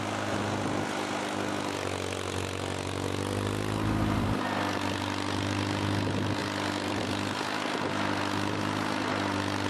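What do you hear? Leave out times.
Old farm tractor's engine running while it pushes snow with its front loader, its note rising and settling as the engine works.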